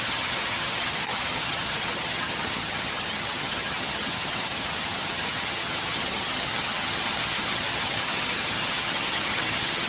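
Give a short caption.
Heavy hurricane rain falling in a steady, even rush.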